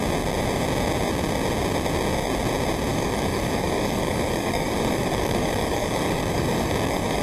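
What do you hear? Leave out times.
A loud, steady hiss that stays the same throughout, with no bubbles, knocks or other events standing out.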